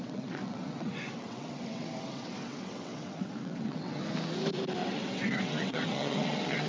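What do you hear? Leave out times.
Highway traffic noise with a steady low rumble, heard through a patrol car's dashcam microphone.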